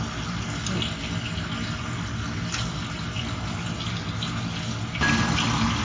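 Offal frying in a pan of hot oil: a steady sizzle with scattered small crackles and pops, growing louder about four and a half seconds in.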